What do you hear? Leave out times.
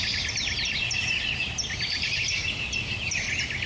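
A dense chorus of small birds chirping and singing.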